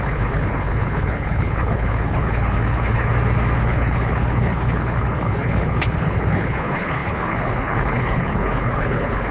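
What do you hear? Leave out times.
A car being driven, heard from inside the cabin: steady engine and tyre noise, with the low engine hum changing pitch a few times.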